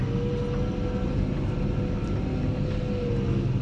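Fendt 724 Vario tractor's six-cylinder engine and driveline heard from inside the cab while driving off to plough: a steady low drone with a thin whine that holds level, dips briefly near the end and recovers.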